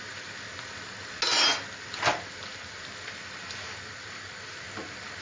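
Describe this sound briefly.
Gözleme (folded yufka flatbread) sizzling in a hot pan with a steady faint hiss.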